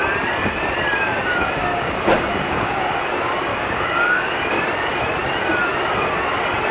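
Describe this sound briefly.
Emergency-vehicle sirens sounding together over steady traffic noise.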